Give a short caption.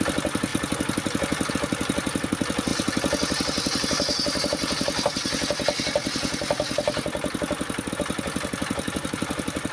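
Mobile circular sawmill running steadily under its engine, with the spinning blade ripping through a log in several stretches, each adding a high rasping whine over the steady drone.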